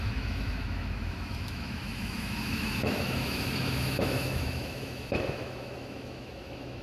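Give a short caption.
Fireworks going off.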